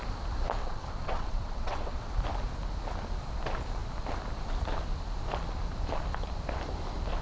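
Footsteps on a fine gravel trail at a steady walking pace, about three steps every two seconds, over a steady low rumble.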